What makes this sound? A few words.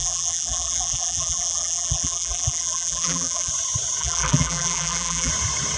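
backhoe loader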